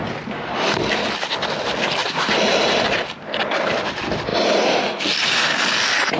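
Gloved hands scraping and rubbing at wet mortar and brick in swells of about a second each, with one sharp knock about a second in.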